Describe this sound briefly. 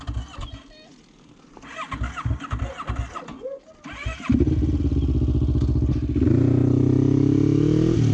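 A sport quad's engine being cranked in short bursts.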